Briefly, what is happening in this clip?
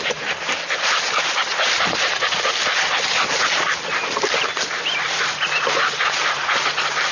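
Two black dogs running through tall grass and panting, with a steady, irregular rustle of grass brushing past.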